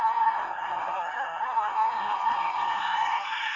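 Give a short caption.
A model steam locomotive's sound decoder sounding a chime whistle through its small loudspeaker.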